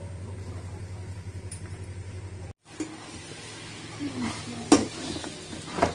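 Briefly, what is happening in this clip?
Chicken curry sizzling and frying in a steel kadai while a spatula stirs it, scraping and clinking against the pan.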